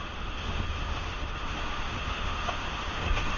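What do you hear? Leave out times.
River water rushing over shallow riffles around a whitewater kayak, with the splash of paddle strokes and the bow cutting through the current, heard from the cockpit. Uneven low rumbles of wind buffet the microphone throughout.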